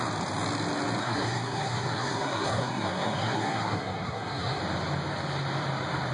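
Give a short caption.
Monster truck engines running steadily as the trucks drive slowly around a dirt arena.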